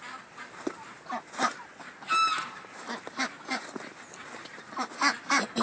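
Waterfowl calling: scattered short honks and quacks, one clear held honk a little over two seconds in, and a quick run of calls near the end.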